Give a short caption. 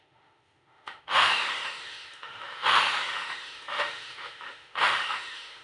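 Bosch GSB 550, a 550 W impact drill, run in about five short bursts. Each starts sharply and winds down with a falling pitch.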